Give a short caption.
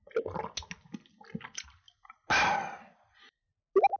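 A person drinking milk from a glass mug.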